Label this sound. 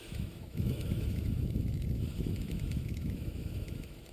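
wind and wheels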